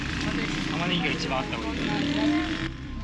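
Busy street ambience: a steady engine hum from passing traffic, with scattered voices of people nearby. The background noise drops away suddenly near the end.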